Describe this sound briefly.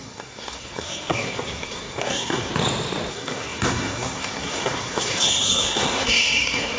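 Handball players' indoor court shoes squeaking in many short, high chirps on a sports-hall floor as they sprint and cut, with footsteps and the handball thumping as it is bounced and caught.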